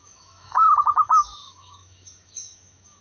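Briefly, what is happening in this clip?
Zebra dove cooing.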